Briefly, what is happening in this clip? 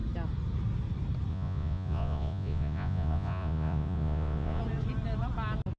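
Night street-market ambience: several people talking at the stalls over a steady low rumble.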